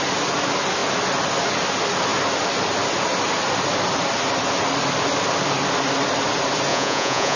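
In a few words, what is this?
aircraft engine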